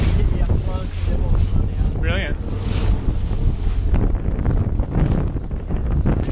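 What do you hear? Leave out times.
Motorboat engine running steadily under way, with wind buffeting the microphone and water rushing past the hull.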